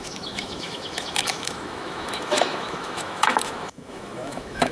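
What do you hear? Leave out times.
Kitchen knife cutting through a raw guinea fowl carcass on a wooden cutting board, with irregular sharp knocks of the blade striking the board.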